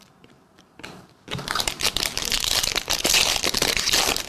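Foil wrapper of a 2023-24 Panini Prizm basketball hobby pack crinkling as it is torn open by hand, starting about one and a half seconds in and going on to the end with many small crackles.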